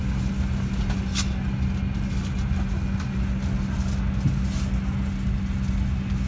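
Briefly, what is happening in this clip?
Steady low hum of an Airbus A350-1000 airliner cabin, its air system running.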